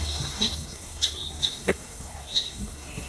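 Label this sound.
bird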